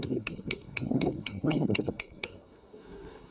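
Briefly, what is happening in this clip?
A metal tent stake being hammered into hard ground.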